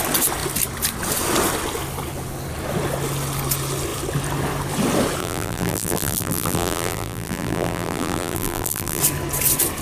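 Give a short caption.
Small lake waves washing and lapping against a rocky shoreline in a steady, swelling wash.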